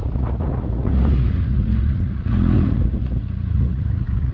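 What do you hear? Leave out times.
Benelli TRK 502X's 500cc parallel-twin engine running at low revs as the bike slows and comes to a stop, settling into a steady idle.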